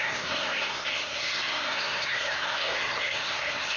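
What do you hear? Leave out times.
Marinated chicken pieces frying in hot oil in a non-stick pan: a steady sizzle full of small crackles and spits as the pieces are laid in one after another, the first stage of a chicken roast, where the pieces are lightly fried.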